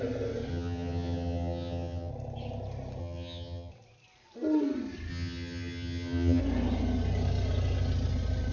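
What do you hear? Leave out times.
Two elephants vocalizing: a steady deep rumble runs under drawn-out calls that fall in pitch.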